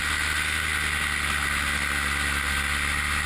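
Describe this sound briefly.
Paramotor engine and propeller running steadily in flight.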